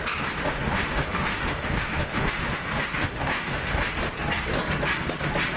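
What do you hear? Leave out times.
Ruston & Hornsby Size 6 Class HR stationary diesel engine running, a steady, fast, even mechanical clatter over a low rumble.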